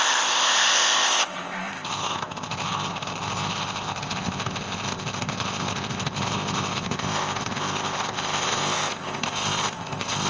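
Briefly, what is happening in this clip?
Supercharged engine of a super modified two-wheel-drive pulling truck running hard under load as it drags the sled.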